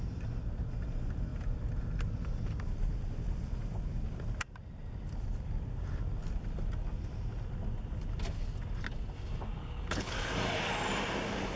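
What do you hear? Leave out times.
Steady road rumble inside a car's cabin on a rough dirt road.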